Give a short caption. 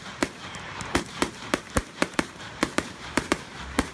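Professional display fireworks going off.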